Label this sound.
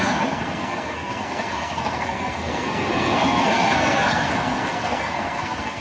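train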